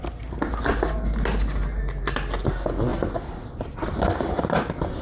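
Paper advertisement inserts and cardboard packaging being handled: scattered rustles with a few light clicks and taps.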